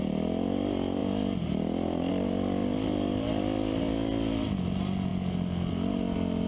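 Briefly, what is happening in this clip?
Dirt bike engine heard up close from the bike itself, revving up and down repeatedly with the throttle and gear changes while riding a rough dirt trail.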